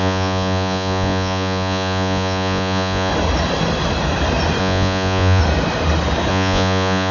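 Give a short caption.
CN freight train's tank cars rolling past: a steady rumble of steel wheels on rail with a rhythmic clickety-clack over the rail joints and a faint, steady high wheel squeal.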